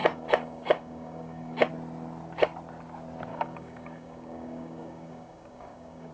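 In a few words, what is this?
airsoft gun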